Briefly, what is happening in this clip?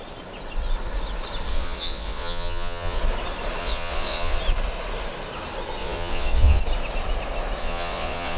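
Many birds chirping and calling in quick short notes over a steady background of outdoor noise, with a low rumble of wind on the microphone.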